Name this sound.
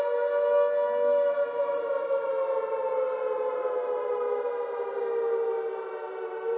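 siren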